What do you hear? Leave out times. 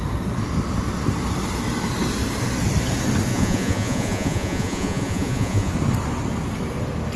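Steady outdoor street noise.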